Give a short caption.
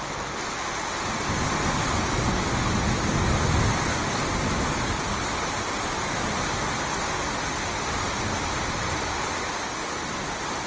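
Steady rain of a thunderstorm.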